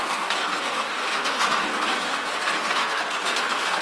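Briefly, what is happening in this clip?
Steady rain, a dense even patter of many small drops ticking throughout.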